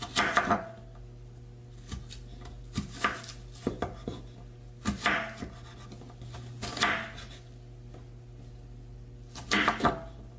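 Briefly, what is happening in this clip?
Chef's knife chopping a peeled onion on a wooden cutting board: irregular knocks of the blade cutting through onto the board, in short runs of a few strokes with pauses between.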